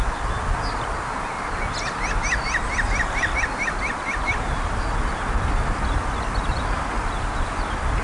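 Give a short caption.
Birds calling and chirping.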